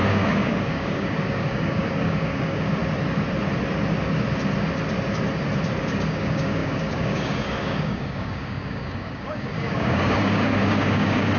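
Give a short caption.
Asphalt paver's diesel engine running with a steady low hum.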